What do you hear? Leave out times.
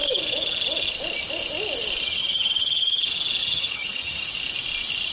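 Night chorus of crickets: several insects trilling in repeated chirps at different high pitches.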